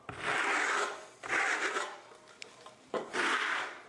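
Trowel scraped across a wall coated with dried faux sandstone paint, knocking down its rough aggregate: three scraping strokes about a second apart.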